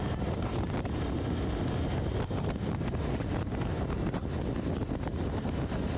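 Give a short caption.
Motorcycle riding at road speed, heard as steady wind rushing over a low-mounted microphone near the front wheel, with engine and tyre noise underneath.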